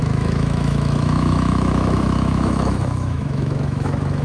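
Royal Enfield Bullet 350's single-cylinder engine running under way through an aftermarket short-bottle silencer. It grows louder about a second in and eases back a second and a half later.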